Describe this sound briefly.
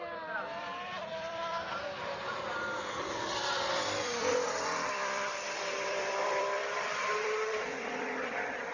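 A Ferrari Formula One car's turbo V6 engine passing on track.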